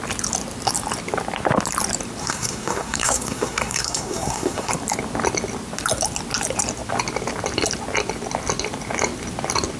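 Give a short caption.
Close-miked biting and chewing of colourful fruit yanggaeng (sweet bean jelly): a steady stream of sharp, wet clicks and crunches.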